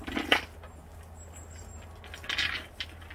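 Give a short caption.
Small clicks, scrapes and light metallic clinks of a hand screwdriver working screws out of a car's plastic tailgate trim panel, over a steady low hum.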